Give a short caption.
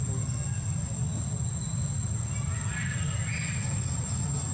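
Outdoor ambience: a steady low rumble under a continuous high, thin insect drone.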